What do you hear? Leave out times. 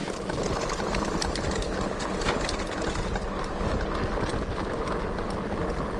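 Mountain bike riding over a rough dirt forest trail: tyre noise and rattling from the bike, with a steady low rumble and many small clicks and knocks.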